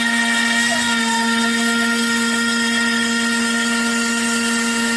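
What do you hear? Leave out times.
NymoLabs trim router serving as the NymoLabs NBX-5040 CNC router's spindle, set on dial 3, running with a quarter-inch upcut bit and cutting a shallow pass through MDF. It makes a steady high whine.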